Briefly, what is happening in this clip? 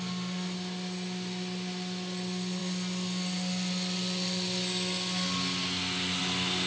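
CNC router spindle milling a copper-clad textolite circuit board with a fine engraving bit: a steady motor hum under a high cutting hiss.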